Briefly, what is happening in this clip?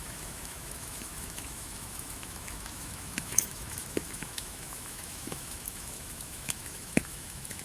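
Steady rain falling, with scattered sharper drips and drop hits over an even hiss.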